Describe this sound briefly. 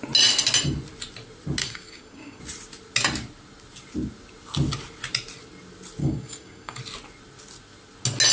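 Metal spoon clinking against a glass dish while sugar is spooned over fried pastries, with dishes knocked now and then. Separate clinks and knocks come irregularly.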